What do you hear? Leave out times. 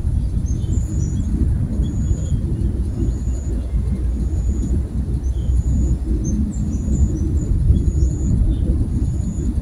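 Outdoor ambience: birds chirping over a steady low rumble.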